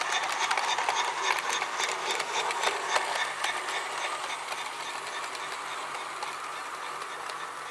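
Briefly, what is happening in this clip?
Model train running on garden track close by: wheels clicking quickly and rhythmically over the rail joints over a steady motor whine.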